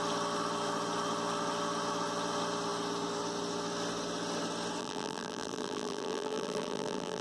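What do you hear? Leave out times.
Tramp oil separator running steadily: its centrifuge spins at around 10,000 RPM while the suction motor draws coolant.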